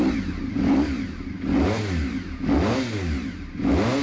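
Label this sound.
motorcycle engine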